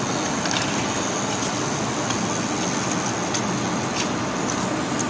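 Steady outdoor rushing noise of an open city plaza, with a few faint clicks scattered through it.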